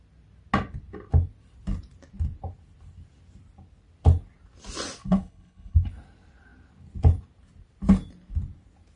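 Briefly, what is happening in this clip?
Hands pressing, tapping and squaring a polymer clay cane block on a plastic cutting mat.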